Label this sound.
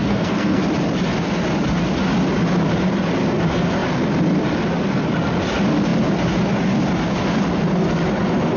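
freight train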